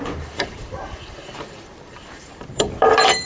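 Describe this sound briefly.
Steel wrench, nuts and bolts clinking and knocking against each other and a wooden workbench as bolts are fitted through boards and tightened by hand.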